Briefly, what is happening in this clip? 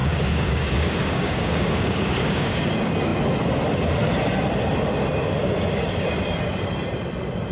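Double-stack intermodal container well cars rolling past on the rails.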